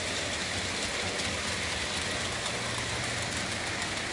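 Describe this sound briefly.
HO-scale model electric trains running on the layout's track.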